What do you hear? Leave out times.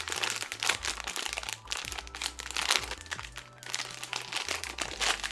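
Foil blind-box bag crinkling in the hands as it is opened, a dense run of irregular crackles.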